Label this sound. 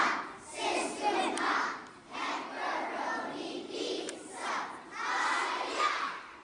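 crowd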